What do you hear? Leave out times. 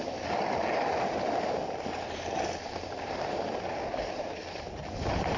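Skis sliding on packed snow, the scrape of the edges swelling with each turn: about five surges.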